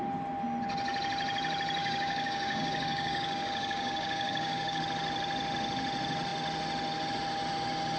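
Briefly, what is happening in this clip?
CNC lathe turning an aluminium cone.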